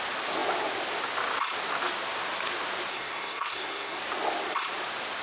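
Four sharp clicks, spaced roughly a second apart, are the loudest sounds, over faint runs of thin, very high-pitched small-bird calls.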